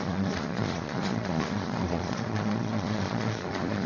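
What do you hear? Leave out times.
Old four-wheel tram running along the track, heard from inside the passenger compartment: a steady low rumble of the wheels on the rails with frequent clicks and rattles.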